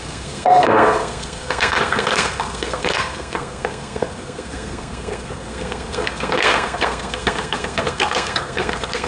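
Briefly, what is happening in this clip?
Kitchen handling sounds.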